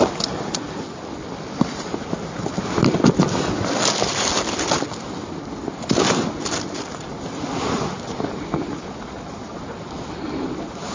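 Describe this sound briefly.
Rustling and crunching of stony soil, dry leaves and pine needles, with sharp clicks of small stones knocking together.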